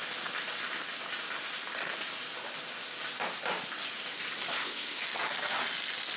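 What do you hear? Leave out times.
Stuffed pork loin browning in butter and oil in a skillet: the fat sizzles with a steady hiss, broken by a few sharp pops and spatters.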